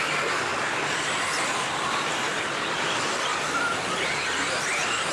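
Electric 1/10-scale stadium trucks with 13.5-turn brushless motors racing on a dirt track: a steady wash of sound with the motors' whine rising and falling as the trucks speed up and slow down.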